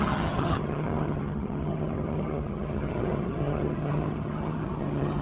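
Steady low outdoor background rumble with no distinct events and no drum strikes. About half a second in it drops a little and loses its treble.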